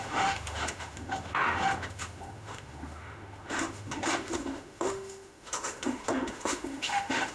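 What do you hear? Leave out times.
Spatula stirring and scraping a thick, saucy cabbage mixture around a nonstick kadhai in irregular strokes.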